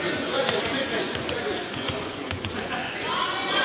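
Indistinct voices talking, with scattered thuds and knocks in between and the talk picking up again near the end.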